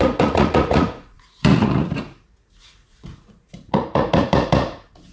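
A bowl knocked again and again against the rim of a plastic container to shake the last of the powder out, in four quick runs of sharp taps, the first and longest at the start.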